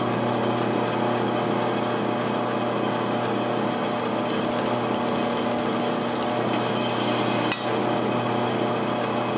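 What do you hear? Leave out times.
Drill press running steadily with a Tapmatic RX30 tapping head in its spindle, giving a constant hum.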